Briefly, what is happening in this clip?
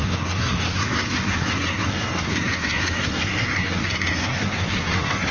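Locomotive-hauled passenger train running past, with a steady low locomotive hum under a broad rush of wheel and rail noise.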